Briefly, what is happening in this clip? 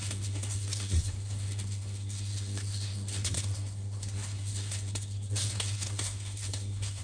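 A metal spoon scraping up minced pork and packing it into a hollowed bitter melon, with frequent small clicks of the spoon and wet, crackly squishing of the meat, over a steady low hum.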